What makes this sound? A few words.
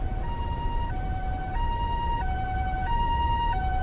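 ambulance siren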